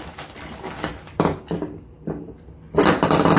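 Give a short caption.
A plastic parts bag rustling and crinkling as black stand-leg tubes are pulled out and knocked down onto a wooden table.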